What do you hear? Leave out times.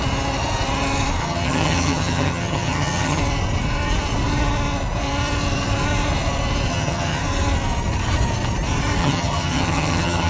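Sur Ron X electric dirt bike's motor and drivetrain whining while it is ridden across grass.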